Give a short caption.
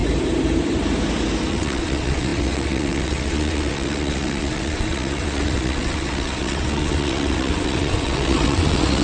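Scania P truck's diesel engine idling steadily.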